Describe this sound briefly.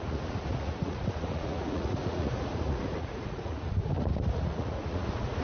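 Sea surf washing on a beach with wind buffeting the microphone, a steady rushing noise.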